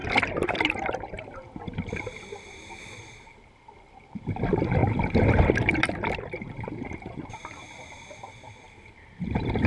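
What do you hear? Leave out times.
A scuba diver breathing through a regulator underwater.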